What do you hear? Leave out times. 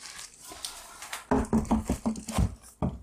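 Handling sounds of a flip-cup acrylic pour.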